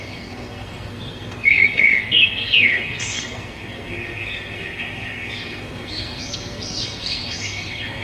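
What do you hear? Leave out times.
A dense chorus of many caged birds chirping and calling together, small finches and parrots among them.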